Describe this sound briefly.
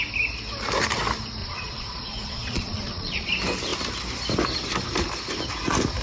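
Ripe papayas being picked up and set into a woven basket: rustling and dull knocks.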